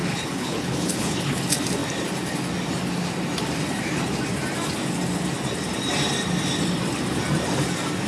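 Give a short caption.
A train running steadily, heard from inside the carriage: an even rumbling noise with a constant low hum underneath and an occasional faint click.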